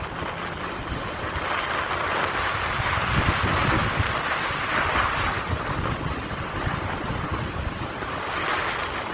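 Wind rushing over the microphone of a camera riding on a moving motorbike, a steady rushing haze that swells and eases, with a low road and engine rumble beneath.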